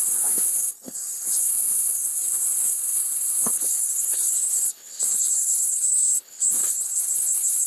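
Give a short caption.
Angle grinder's abrasive disc grinding the edge of a steel axe head, heard as a steady high-pitched hiss that cuts out briefly several times.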